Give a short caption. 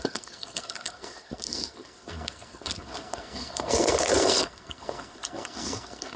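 People eating ramyun and gimbap with chopsticks: light clicks of chopsticks on bowls and chewing.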